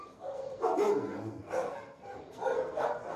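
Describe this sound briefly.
Shelter dogs barking over and over, with barks following closely on one another throughout.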